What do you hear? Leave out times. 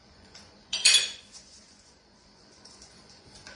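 Kitchen utensils knocking against a plastic mixing bowl as flour is sifted into dough: a few light clicks.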